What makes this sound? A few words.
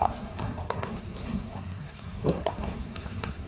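plastic parts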